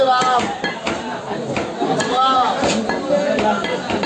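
Butcher's cleaver chopping goat meat on a wooden log chopping block: repeated sharp chops at an uneven pace.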